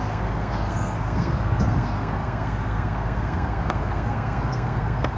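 Outdoor ambience: a steady low rumble, with small birds giving short high chirps again and again and a few faint clicks.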